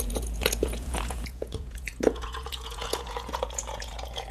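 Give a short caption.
Close-miked chewing and wet mouth sounds of a child eating cream pasta.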